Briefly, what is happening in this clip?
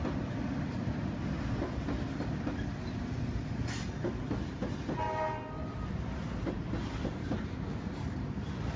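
Freight train hopper cars rolling past close by: a steady rumble with rapid clicks and bangs of steel wheels over rail joints.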